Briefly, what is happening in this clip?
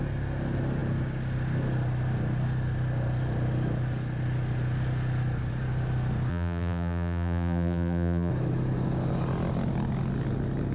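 ATV engine running at a steady pace under way, a continuous low hum with no hard revving, heard from the machine itself.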